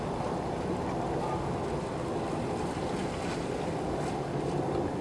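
Steady wind and sea noise by the water's edge, with a low rumble underneath.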